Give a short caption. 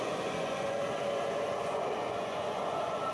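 A train running on the rails: a steady rumble and hiss of wheels and running gear, with a faint whine that rises slightly in pitch.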